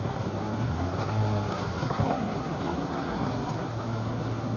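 Steady street background noise carrying a constant low hum from an idling engine.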